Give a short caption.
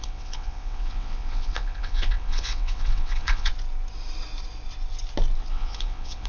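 Irregular plastic clicks and scraping as a Nissan Micra K12 key fob's plastic case is prised apart by hand.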